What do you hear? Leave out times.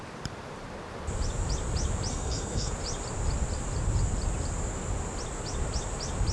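Nature ambience of birds and insects.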